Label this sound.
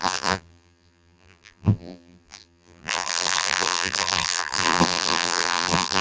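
card pack wrapper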